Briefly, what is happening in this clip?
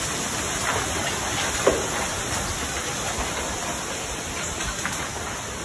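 Bamboo stalks swaying in a breeze: a steady rush of wind through the leaves, with a few short knocks from the stalks.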